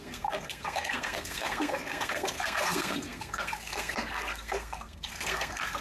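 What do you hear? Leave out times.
A pug splashing in a shallow folding dog pool, pawing and nosing after a ball. The water splashes and sloshes in uneven bursts, with short quieter lulls.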